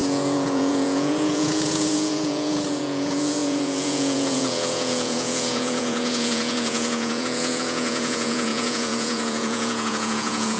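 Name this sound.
tractor engine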